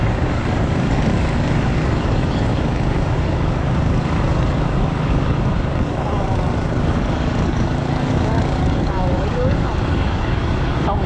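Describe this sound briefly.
Steady road and wind noise from a motorbike ride, with the scooter's engine and passing motorbike traffic.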